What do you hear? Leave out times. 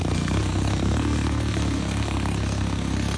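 ATV (quad bike) engine running, its low engine note swelling and easing as the throttle changes while riding along a dirt trail.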